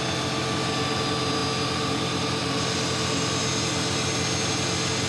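WMW SI 4 internal grinding machine running: a steady mechanical hum with several constant whining tones layered over it.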